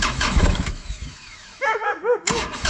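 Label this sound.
tractor engine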